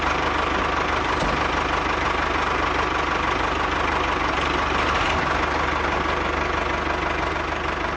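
Mini tractor's engine sound running steadily with a fast, even chug as it pulls its loaded trolley, with a brief click about a second in.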